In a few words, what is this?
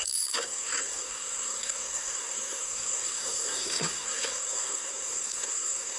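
fishing reel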